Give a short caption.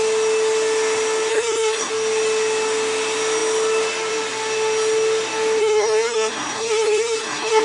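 Upright vacuum cleaner running on carpet: a steady motor whine over rushing airflow, dipping in level now and then as it is pushed back and forth.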